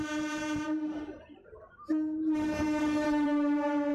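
Electric multiple unit (EMU) local train's air horn sounding two long blasts: the first stops about a second in, the second starts about two seconds in and holds on, over the rumble of the passing train.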